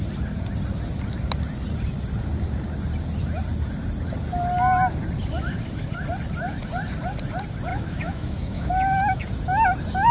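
Baby macaque calling. There is one held coo about halfway through, then a run of short rising chirps at about three a second, and four louder arching coos near the end.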